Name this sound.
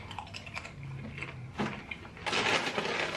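tortilla chips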